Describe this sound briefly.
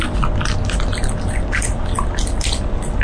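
Shiba Inu chewing and biting shredded squid-and-meat roll treats, close-miked: a steady run of quick, sharp chewing clicks.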